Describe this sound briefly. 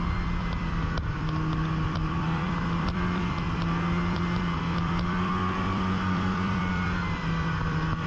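Snowmobile engine running under way.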